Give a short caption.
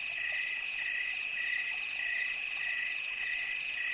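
Night-time chorus of calling insects.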